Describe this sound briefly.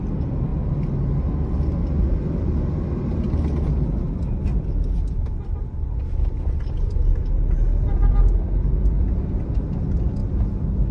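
Toyota Innova driving, heard from inside the cabin: a steady low rumble of engine and road noise.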